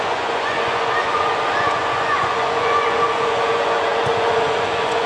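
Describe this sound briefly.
Echoing ambience of a large indoor sports hall during a youth football match: indistinct players' shouts and voices over a steady hum.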